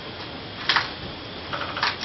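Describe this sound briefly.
A cat batting at a small toy hanging from a wooden cabinet door.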